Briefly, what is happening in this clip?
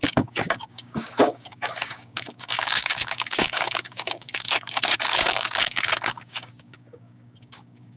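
Hands tearing open a cardboard hockey card box and its foil card packs.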